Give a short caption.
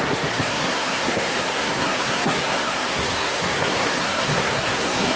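Hurricane-driven surf breaking and washing in a steady noise, with wind buffeting the microphone.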